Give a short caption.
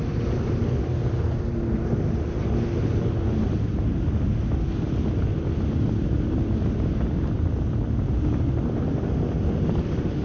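Sea-Doo personal watercraft engine running steadily at cruising speed, with wind buffeting the microphone and the rush of water under the hull.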